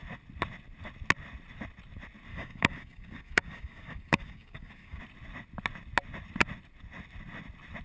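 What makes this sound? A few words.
footsteps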